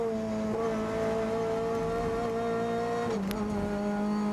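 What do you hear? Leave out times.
Renault Clio Cup race car's engine heard from inside the cockpit, holding a steady pitch through a corner.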